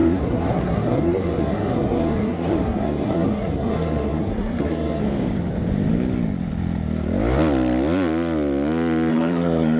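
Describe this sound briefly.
Motocross bike engine heard from on board, revving up and down continuously as the throttle is worked.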